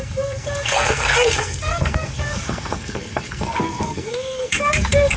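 Water splashing among voices, with a child's short, repeated calls and a few sharp clicks near the end.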